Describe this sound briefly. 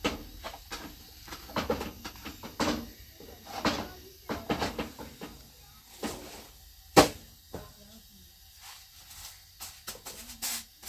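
Flatbread being made by hand: a thin wooden rolling pin knocking and rolling on a small wooden board, and thin dough sheets lifted and turned on a domed metal griddle with a wooden stick. Irregular taps and rubs.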